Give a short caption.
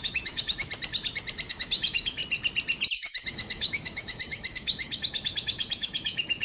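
Lovebird calling: a burst of chatter.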